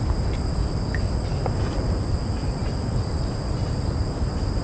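Steady high-pitched chirring of crickets or other insects over a low rumble, with a few faint clicks.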